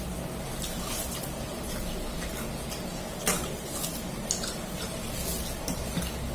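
Fingers mixing rice with fish curry on a steel plate: soft wet squishing and scattered light clicks of fingers against the steel, one sharper click about halfway through, over a low steady hum.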